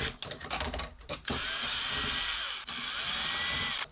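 Cordless drill backing screws out of a sheet-metal electrical panel. The motor whines in a few short bursts, then runs steadily for a couple of seconds, its pitch rising and falling with the trigger, and stops near the end.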